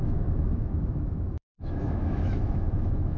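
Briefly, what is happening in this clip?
Steady low rumble of a Volkswagen Kombi van driving on an asphalt highway, engine and road noise heard from inside the cab.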